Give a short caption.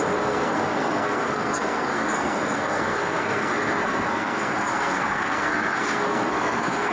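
Steady outdoor background rush with faint, short, high bird chirps scattered throughout.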